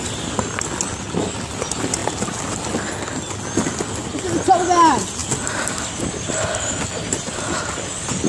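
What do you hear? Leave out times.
A horse's hooves on a soft dirt arena as it is ridden, giving irregular soft hoofbeats.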